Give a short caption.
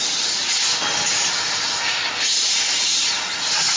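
Fiber laser cutting machine cutting sheet metal: a loud steady hiss of assist gas jetting from the cutting nozzle, dipping briefly a few times.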